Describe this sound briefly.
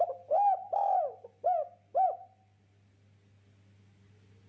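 Spotted dove cooing.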